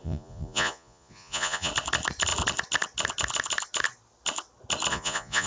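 Smartphone on-screen keyboard key-click sounds as text is typed: a single click about half a second in, then quick runs of clicks, several a second, from about one and a half seconds in, broken by short pauses.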